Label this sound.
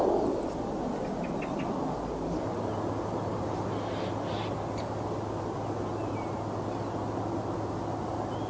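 jet airliner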